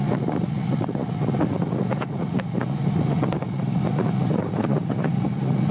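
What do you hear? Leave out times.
Harley-Davidson Ultra Classic Limited's V-twin engine running at a steady road speed, heard from the saddle, with wind rushing over the microphone.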